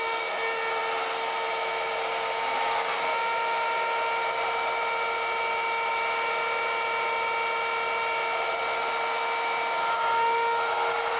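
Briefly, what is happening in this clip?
Electric hand mixer running with a steady whine, its beaters whisking egg yolks and sugar in a glass bowl to blanch them.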